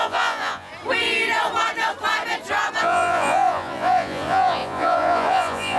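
A crowd of marchers chanting and shouting together. From about two and a half seconds in, the chant falls into an even rhythm of repeated syllables.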